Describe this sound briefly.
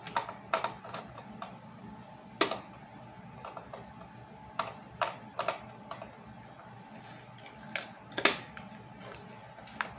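Irregular small clicks and taps of batteries being handled, over a faint steady hum.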